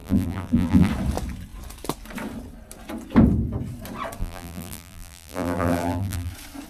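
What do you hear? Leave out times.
Irregular knocks, scuffs and clatter of someone climbing down off a fire truck and moving about.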